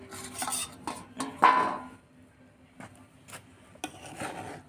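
Stainless-steel lid clanking and scraping against a steel kadai as it is lifted off, loudest about one and a half seconds in, followed by a few lighter clinks.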